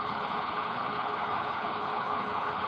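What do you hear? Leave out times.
Boeing 737-8's CFM LEAP-1B jet engines running at taxi power: a steady rushing whine with a humming tone underneath, growing gradually louder as the jet taxis closer.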